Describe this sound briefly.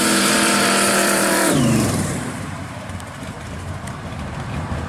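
Supercharged V8 in a small orange Chevy wagon accelerating past.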